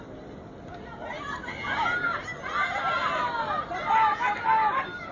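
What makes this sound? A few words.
shouting voices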